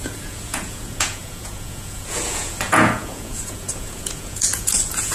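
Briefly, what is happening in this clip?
Light, scattered clicks and taps of a small Phillips screwdriver and screws being worked on a laptop's battery mounting.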